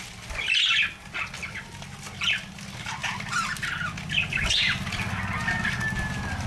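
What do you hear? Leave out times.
Budgerigars flapping their wings and giving short, scattered chirps, in occasional bursts of activity.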